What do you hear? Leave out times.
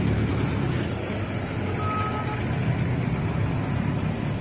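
Street traffic noise: vehicle engines running steadily.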